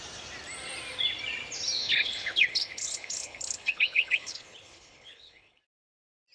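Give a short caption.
Birdsong: birds chirping and whistling, with short rising and falling notes and several rapid trills.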